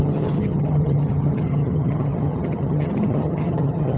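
London Underground train running at speed on open track, heard from inside the carriage: a steady low rumble of wheels and traction motors.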